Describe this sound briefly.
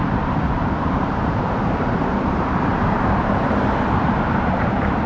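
Downtown street traffic.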